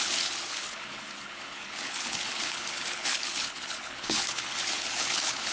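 Clear plastic wrapping around a pillow crinkling and rustling as it is handled, with one sharp knock a little after four seconds in.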